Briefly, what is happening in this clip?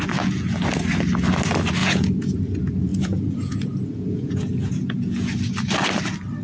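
Crackling and rustling of a banana leaf being folded and rolled by hand around rice, with the sheet beneath it crinkling.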